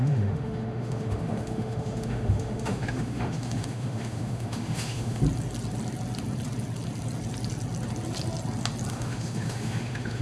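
Water and shrimp sizzling on a hot teppanyaki iron griddle, a steady hiss, with a few light clicks of a metal spatula on the plate.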